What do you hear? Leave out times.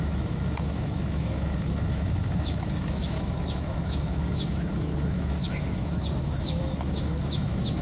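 Outdoor ambience with a steady low rumble and a constant thin high hiss.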